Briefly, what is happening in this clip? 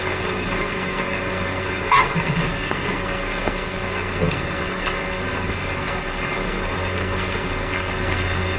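Chicken pieces in beaten egg sizzling steadily as they fry in oil in a metal kadai. A metal spatula scrapes and knocks against the pan a few times.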